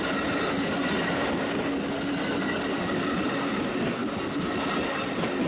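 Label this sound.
train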